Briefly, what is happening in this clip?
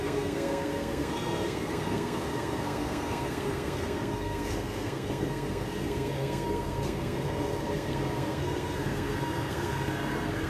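Steady hum of a metro train standing at the platform with its doors open, its car equipment and air-conditioning running, with a thin steady tone over the hum.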